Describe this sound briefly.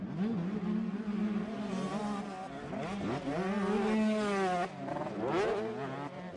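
Several 125cc two-stroke motocross bike engines revving hard and overlapping, pitch rising and falling sharply as the throttle is opened and chopped.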